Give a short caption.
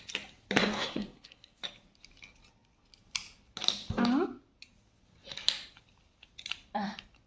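Plastic puzzle-cube pieces clicking and knocking as they are handled and pressed together during reassembly, in short irregular taps.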